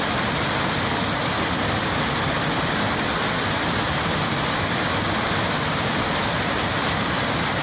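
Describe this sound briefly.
Small waterfall on a mountain stream, water cascading over rock ledges and plunging into a pool: a steady, even rush.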